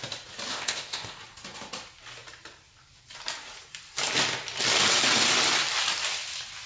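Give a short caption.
Newspaper packing handled over a plastic tub: scattered light rustles and ticks.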